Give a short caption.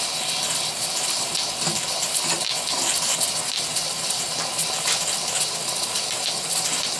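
Stuart Progress oscillating steam engine running on low-pressure live steam.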